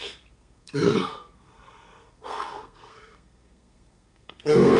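A man's short, loud throat noises, like throat clearing or grunts, one about a second in and a louder one near the end, with fainter breaths between, from a man eating extremely spicy hot fried chicken.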